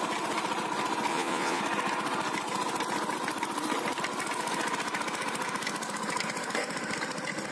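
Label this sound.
power weeder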